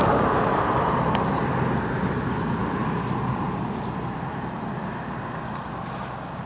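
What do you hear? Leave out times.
Outdoor ambience.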